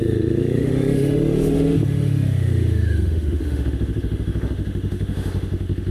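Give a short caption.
Motorcycle engine running while riding, its pitch rising and falling with the throttle.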